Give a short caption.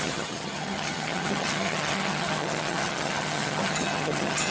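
Wind and rough water rushing past a sailing yacht, with wind buffeting the microphone.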